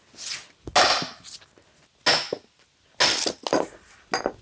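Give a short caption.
A sledgehammer striking the back of an axe driven into a block of silver maple to split it: about eight sharp whacks in two bursts, with the wood split apart by hand in between.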